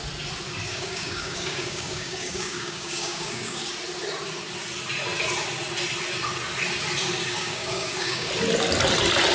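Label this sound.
running water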